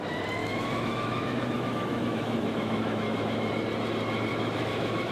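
Caterpillar D9H bulldozer's diesel engine running steadily and loud, with a faint high whine over the engine note.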